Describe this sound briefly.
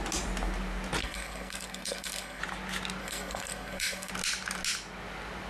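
Small hydrogen explosion.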